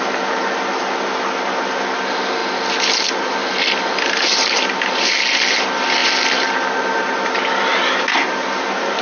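A thin metal stirrer scraping and swirling in a small plastic cup of water, mixing in a powder, in several short bursts over a few seconds. A single sharp knock follows a little before the end.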